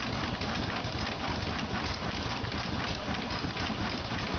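Antique steamboat steam engine running, its valve gear and crank beating in an even, rapid rhythm over a low rumble and hiss.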